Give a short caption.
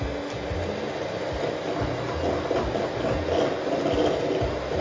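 Electric hand mixer whipping cream in a glass bowl, its motor running steadily with the beaters churning the cream.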